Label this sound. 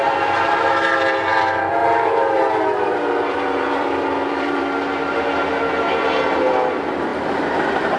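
train horn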